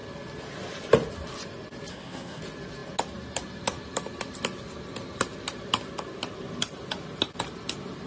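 A long knife blade clicking sharply again and again as it is drawn along a large tuna's backbone, cutting the loin away from the vertebrae, about two or three clicks a second. About half a second in there is one heavier knock.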